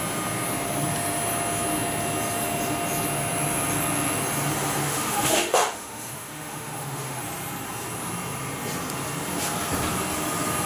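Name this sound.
machine hum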